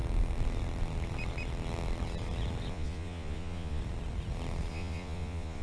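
Outdoor field background with low wind rumble on the microphone and a faint, steady hum from the distant quadcopter's motors. A couple of faint bird chirps come about a second in and again about four and a half seconds in.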